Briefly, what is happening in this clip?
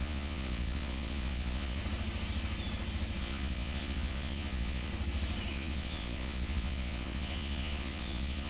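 A steady low motor hum with an even throb, and a few faint high chirps now and then.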